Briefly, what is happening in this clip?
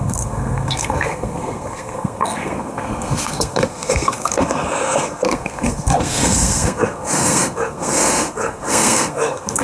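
Close-up eating sounds: chewing and slurping stew from a wooden spoon, with sharp clicks of the spoon against a steel pot.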